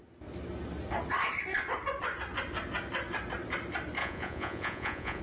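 A brief amazon parrot call right at the start, then a white cockatoo laughing like a person: a long run of quick 'ha' notes, about three a second, over a low hum.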